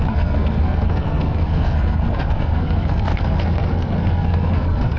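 Jeep CJ5 driving slowly on a rough dirt trail: a steady low engine and drivetrain drone, with frequent short clicks and knocks from the body rattling over the bumps.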